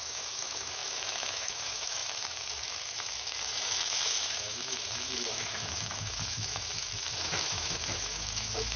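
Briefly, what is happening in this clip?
Egg-battered pollack fillets sizzling in hot oil on a griddle, a steady hiss, with scattered clicks and scrapes of a plastic spatula moving them.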